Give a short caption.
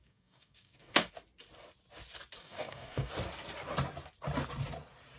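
Cardboard shipping box being handled and opened, with sharp knocks and scraping.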